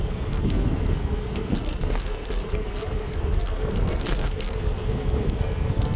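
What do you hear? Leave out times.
Riding a bicycle, heard from a camera mounted on the bike: a low rumble of wind and road with a steady hum, and frequent small rattles and clicks as the bike jolts over the pavement.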